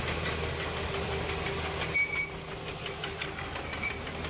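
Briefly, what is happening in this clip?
Komatsu PC56-7 mini excavator's diesel engine running steadily while the machine is worked, with a few separate knocks and clanks.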